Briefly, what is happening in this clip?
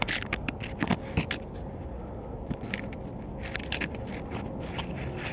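A small steel pick scraping and clicking against the metal inside a JCB hydraulic cylinder's gland while an old, brittle oil seal is picked out of its groove.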